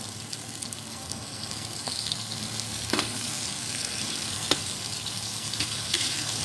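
Tomato wedges, onion and garlic sizzling in hot oil in a metal wok as they are stirred, with a few sharp knocks of the spatula against the pan.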